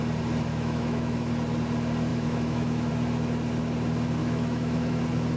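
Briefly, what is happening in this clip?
Four-cylinder light-aircraft piston engine and propeller droning steadily in flight, heard inside the cockpit.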